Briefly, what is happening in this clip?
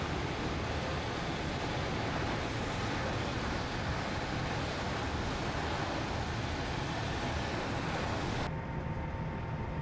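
Compressed-air jet of a TYPHOON permeable joint excavator blasting sediment and chip rock out of paver joints: a steady, loud rushing hiss.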